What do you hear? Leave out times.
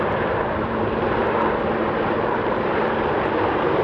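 British Army Apache AH Mk1 attack helicopters flying past overhead, a steady noise of rotor blades and turboshaft engines.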